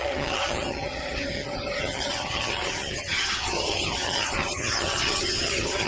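Water jet from a Ryobi RY141612 1600 psi electric pressure washer's turbo nozzle spraying steadily onto moss-covered asphalt roof shingles, a continuous hiss with a thin steady tone underneath.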